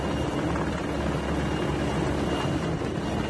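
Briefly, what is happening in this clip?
Rescue helicopter hovering low overhead: a steady, loud rotor beat with a thin high turbine whine.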